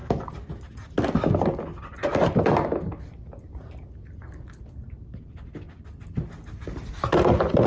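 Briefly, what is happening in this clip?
Nova Scotia Duck Tolling Retriever panting and sniffing while nosing and pushing a taped-shut cardboard tissue box with treats inside, with short bursts of cardboard knocking and rustling.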